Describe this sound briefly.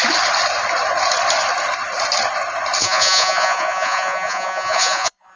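Dry sticks and twigs cracking and snapping as they are broken off a dead stump by hand, with leaves rustling, over a steady background hiss.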